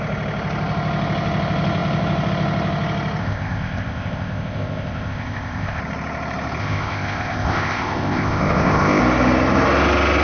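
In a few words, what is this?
tractor engine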